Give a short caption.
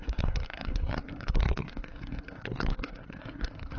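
Wind buffeting the microphone of a camera moving along a paved path, in repeated loud gusts. Under them runs a steady rumble with a faint steady hum.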